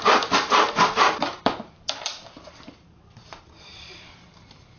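Handsaw cutting through a thin wooden board in quick, even strokes that stop about a third of the way in as the cut finishes. A couple of sharp clicks and light handling of the cut piece follow.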